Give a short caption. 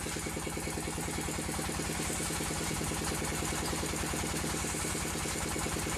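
Concrete-block press running, its vibrator motor humming steadily as it shakes the mould to compact the concrete.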